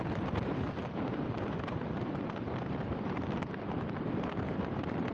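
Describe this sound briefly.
Steady rush of wind buffeting the microphone on a moving motorcycle.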